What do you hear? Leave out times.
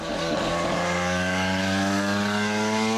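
Two-stroke Derbi AM6 engine with a 100cc 2Fast kit, on a motorcycle making a full-throttle pull on a roller dyno to test ignition advance.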